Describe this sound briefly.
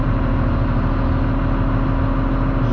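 Caterpillar 140M motor grader running, heard from inside the cab.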